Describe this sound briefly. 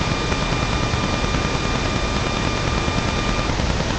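Loud steady static hiss from a webcam microphone.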